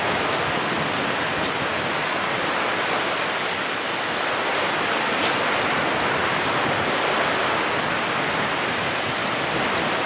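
Steady rushing noise of wind and small surf breaking along the shore.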